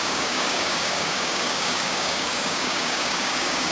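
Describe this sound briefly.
Model railway train, a Class 50 diesel locomotive hauling a rake of coaches, running along the track with a steady rushing rumble of wheels and motor.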